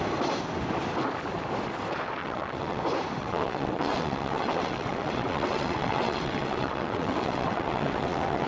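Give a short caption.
JR 415 series electric train running at speed, heard from inside the carriage: a steady rumble of wheels on rail with repeated clickety-clack from the rail joints.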